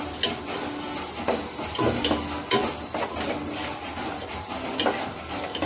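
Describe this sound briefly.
Wooden spatula stirring sliced onions sautéing in a nonstick pot. Irregular knocks and scrapes of the spatula against the pot sound over a faint steady sizzle.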